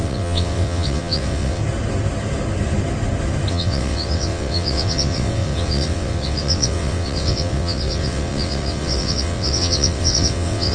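Baby chick peeping: a few scattered high peeps at first, then from about three seconds in, quick runs of short peeps, several a second. A steady low hum lies underneath.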